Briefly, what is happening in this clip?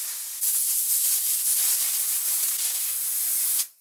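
Compressed-air blow gun hissing steadily as it blasts air into the small drilled holes of a wooden bench seat to clear packed-in dirt.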